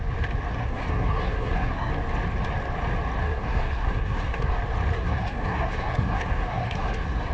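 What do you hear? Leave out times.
Wind buffeting the microphone during a ride, over a steady hum that holds one pitch throughout, as from a vehicle cruising at constant speed.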